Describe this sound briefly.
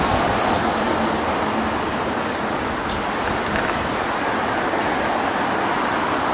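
Road traffic passing along a city avenue, with onlookers chattering through the first part.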